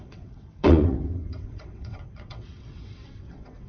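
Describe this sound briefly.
Scattered clinks and knocks of small metal engine parts and tools being handled as a flange and fuel-line fitting are put on and their nuts threaded.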